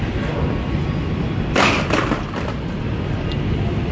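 A single sharp clack about two seconds in, with a few lighter rattles after it: a blister-packed pair of pliers tossed into a wire shopping cart. Under it runs a steady background hum.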